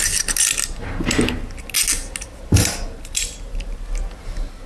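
Small metal screws clicking and scraping as they are pushed by hand through a wire fan grill into the mounting holes of a 40 mm cooling fan. Light, irregular clicks, the sharpest about two seconds in, with a dull knock soon after.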